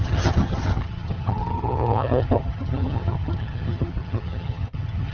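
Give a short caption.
A flock of hens clucking.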